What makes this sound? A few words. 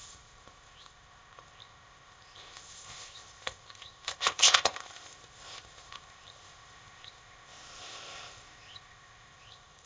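rifle shot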